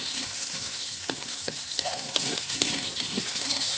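Chilies, shallots and garlic sizzling in a little boiling water and oil in a metal wok, with a steady hiss. A wooden spatula stirs and knocks against the pan in several sharp clicks.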